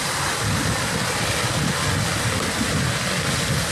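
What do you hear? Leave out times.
Wind noise on the microphone: an uneven low rumble over a steady hiss.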